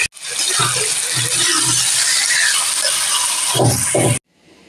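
Curry sizzling in a nonstick frying pan as it is stirred with a steel spatula, with two dull knocks of the spatula against the pan near the end. The sound cuts off suddenly about four seconds in.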